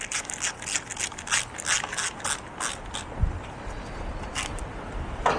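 Screwdriver undoing the Torx screws on a strimmer's plastic air-filter cover: a run of quick clicks for about three seconds, then a few single knocks.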